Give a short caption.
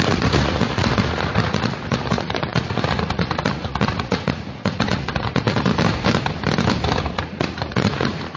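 Barrage of aerial firework shells bursting in rapid succession, many reports overlapping into a continuous crackle and boom.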